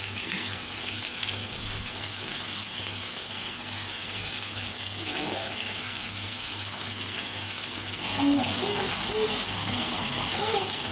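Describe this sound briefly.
Breaded chicken pieces frying in hot oil, a steady sizzle.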